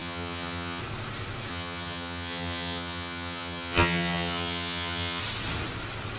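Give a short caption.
Steady hum and hiss of workshop machinery in a carbon-fibre rod factory.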